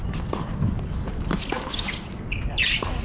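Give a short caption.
Tennis rally on a hard court: rackets striking the ball and the ball bouncing, heard as a string of sharp pops.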